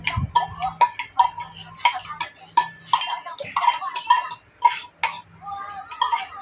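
Irregular run of sharp clicks and clinks, about two or three a second, from cutlery and dishes during a meal, over a faint steady hum.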